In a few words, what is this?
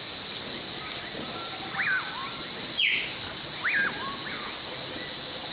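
animal chorus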